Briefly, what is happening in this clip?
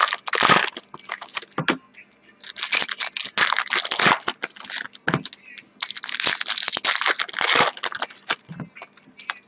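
Foil trading card pack wrappers being torn open and crumpled by hand.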